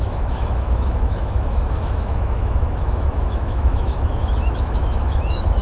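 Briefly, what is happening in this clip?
Small birds chirping and singing over a steady low rumble of distant motorway traffic.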